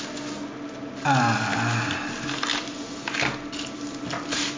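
Bubble-wrap packaging rustling and crinkling as it is pulled open by hand, with a few sharp crackles. A short murmured voice comes in about a second in.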